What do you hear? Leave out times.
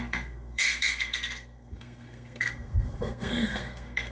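Clicks, knocks and short rustles of things being handled on a kitchen counter and of the phone being moved, over a steady electrical hum.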